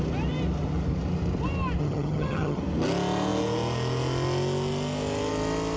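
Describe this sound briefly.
Supercharged V8 engines at wide-open throttle in a side-by-side roll race, heard from inside one of the cars.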